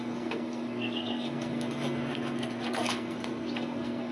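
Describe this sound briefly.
Four-week-old chicks peeping in runs of short falling peeps while they dust bathe in sand and dirt.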